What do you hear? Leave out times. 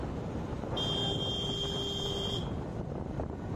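Motorcycle horn sounding while riding.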